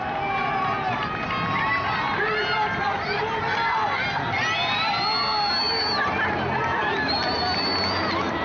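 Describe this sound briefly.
Track-meet crowd cheering and shouting encouragement to runners in an 800 m race, many voices overlapping.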